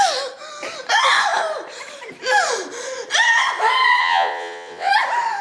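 A child's voice in about five loud, high-pitched shrieking outbursts, each under a second long, gliding up and down in pitch.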